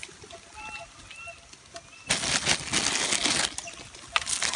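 Pigeons taking off together: a flurry of wing flaps starts about two seconds in and lasts a second and a half, with a few short flaps after. Faint bird chirps come before it.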